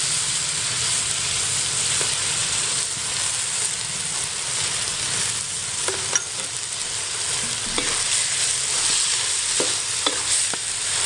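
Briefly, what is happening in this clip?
Shelled mussels stir-frying in a hot wok, sizzling steadily as a wooden spatula tosses them.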